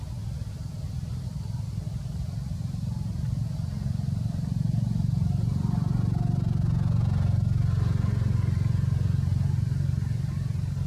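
Low engine rumble of a passing motor vehicle, swelling to its loudest about seven or seven and a half seconds in and then fading.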